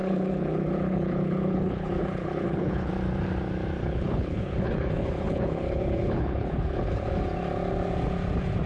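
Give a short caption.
Motorcycle engine running at a steady cruise while riding, over a constant low rumble of road and wind noise.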